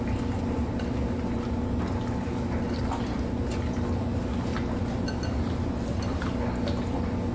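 Wet squelching of chicken wings being mixed by a gloved hand in marinade in a glass bowl, with scattered small clicks, over a steady low hum.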